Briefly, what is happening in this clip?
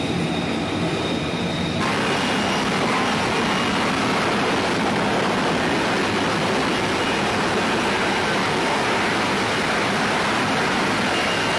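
F-35B Lightning II jet engine running loud and steady during short-takeoff/vertical-landing flight, including hovering over the deck. The sound changes abruptly a few times.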